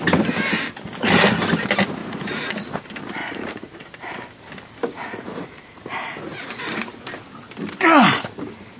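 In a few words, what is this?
motorcycle engine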